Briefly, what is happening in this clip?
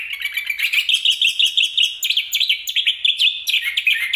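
Chestnut-capped thrush (anis kembang) singing a long, nearly unbroken run of rapid, varied phrases mixing high notes with fast chattering.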